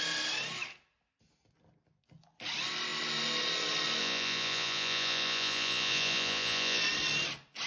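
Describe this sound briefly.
Ridgid cordless drill boring into ceramic floor tile with a tile bit, a steady whine.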